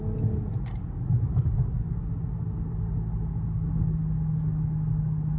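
Dodge Charger GT heard from inside the cabin at highway speed while slowing from about 70 mph: a steady low rumble of tyres, road and its V6 engine.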